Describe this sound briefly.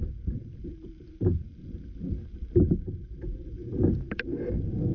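Muffled underwater sound from a camera held below the surface of a stream.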